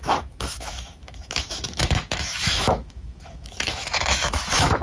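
Pages of a hardcover book being turned one after another: several quick papery swishes and flaps, with a sharp flap about three seconds in.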